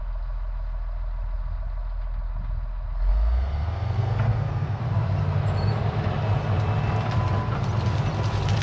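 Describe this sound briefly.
Diesel engine of a Caterpillar 973C track loader idling low.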